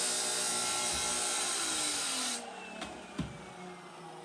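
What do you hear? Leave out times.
Abrasive cut-off saw (chop saw) cutting steel.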